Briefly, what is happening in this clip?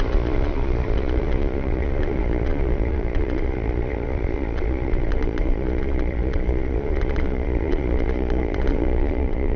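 Steady rolling road noise and wind on the microphone from a vehicle moving along a street: a constant low rumble with many small ticks and knocks from the road surface.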